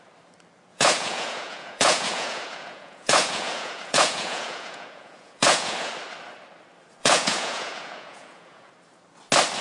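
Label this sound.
rifle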